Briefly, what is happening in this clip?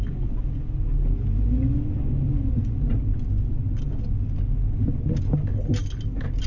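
Steady low rumble of a car's road and engine noise while driving.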